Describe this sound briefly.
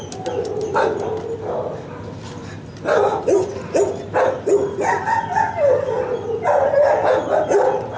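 Dogs barking over and over in runs of short calls, with brief quieter pauses between the runs.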